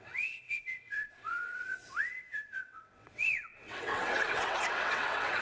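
Someone whistling a short tune of swooping, rising and falling notes, then audience applause from about four seconds in.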